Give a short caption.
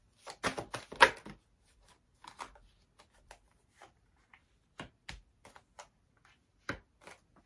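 A tarot deck being shuffled by hand.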